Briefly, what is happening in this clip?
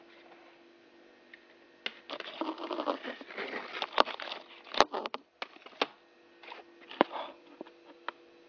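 Handling noise of a phone being moved about in the hand: scattered sharp clicks and knocks.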